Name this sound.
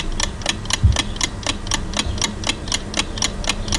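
chess clock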